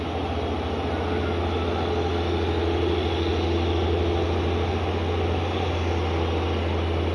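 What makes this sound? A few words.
truck engine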